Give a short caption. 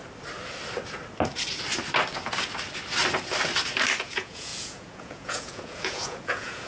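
A sheet of paper being handled and folded by hand on a tabletop.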